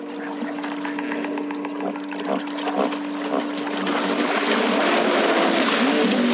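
Hippopotamuses churning and splashing in shallow water. The splashing grows louder toward the end as one hippo rears up and throws spray, with several rising-and-falling animal calls near the end.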